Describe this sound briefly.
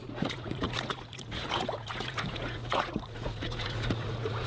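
Weimaraner puppies paddling and splashing in the shallow water of a paddling pool while they eat from a metal food dish: irregular small splashes, wet smacks and clicks.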